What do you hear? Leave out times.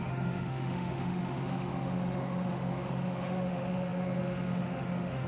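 Claas tractor engine and its PTO-driven Özen İş Kobra forage chopper running steadily under load while chopping grass and blowing it into a trailer, a constant droning hum.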